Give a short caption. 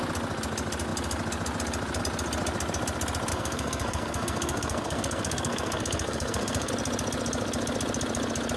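Ryobi 160 cc OHV four-stroke lawn mower engine running steadily with a fast, even firing beat.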